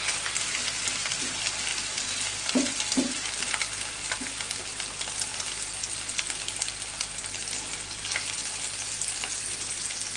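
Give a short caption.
Beaten egg sizzling in hot oil in a nonstick frying pan with onions, a steady hiss, while a spatula stirs and breaks the egg into crumbles with light scrapes and taps against the pan.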